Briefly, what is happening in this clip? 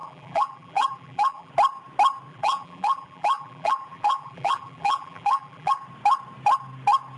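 White-breasted waterhen calling.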